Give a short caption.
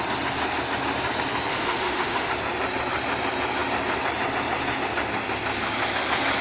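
Rice threshing machine running steadily.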